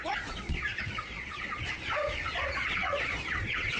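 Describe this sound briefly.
A flock of five-week-old meat chickens peeping and chirping, many short calls overlapping without a break.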